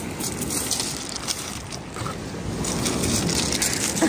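Small waves breaking on a shingle beach and washing over the pebbles, a steady hiss with a rattle of stones, swelling about three seconds in.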